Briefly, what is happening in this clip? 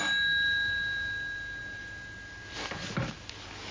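Landline telephone bell ringing.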